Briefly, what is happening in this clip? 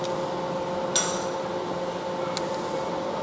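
Steady electrical hum with two held, unchanging tones, from an electric train standing at the platform, with a few light clicks and knocks.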